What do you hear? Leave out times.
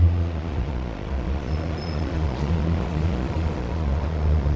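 Steady low rumble of an MTR M-Train heard from inside the car as it stops at a platform.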